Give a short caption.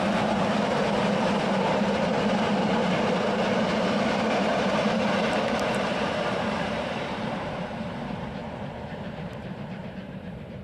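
Steam locomotive hauling a train of vintage passenger coaches passes by. A rapid beat builds as the engine approaches.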